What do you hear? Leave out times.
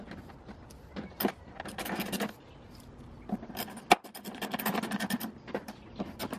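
Small ratchet socket driver clicking and rattling in several short bursts while turning the screws of a BMW E90 headlight's ballast, with knocks and scrapes from the plastic headlight housing being handled.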